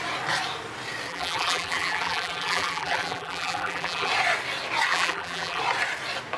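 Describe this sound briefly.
A ladle stirring a thick coconut-milk and shredded-coconut mixture, scraping against the sides of a stainless steel pot in uneven strokes.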